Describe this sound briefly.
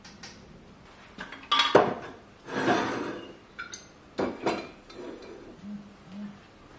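Glass swing-top bottles and clip-top glass jars set down and shifted on wooden shelves.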